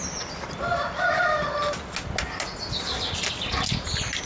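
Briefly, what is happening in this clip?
Domestic chickens calling and clucking in short, slightly falling calls, with small birds chirping high above.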